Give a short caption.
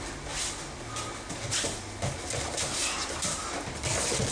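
Grappling on foam mats: bare feet shuffling and slapping, bodies thudding, with heavy breathing and grunts.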